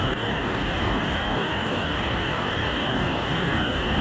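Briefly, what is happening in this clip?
Whitewater rapids rushing steadily: a loud, even hiss of churning water running between boulders.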